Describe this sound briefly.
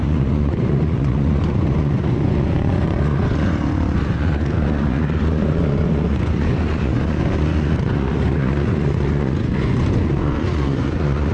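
Trail motorcycle running under way on a dirt trail, its engine drone mixed with heavy low wind rumble on the microphone.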